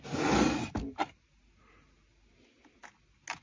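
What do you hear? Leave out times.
Hands rustling and clattering plastic-sleeved nail files and tools as they are laid into small wooden drawers, with the drawers sliding and knocking open and shut. The sounds come in short bursts with brief pauses between them.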